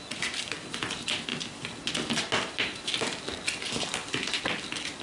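Kittens scampering and pouncing on a hard floor: many quick, irregular light taps and scratches of paws and claws as they bat at a feather wand toy.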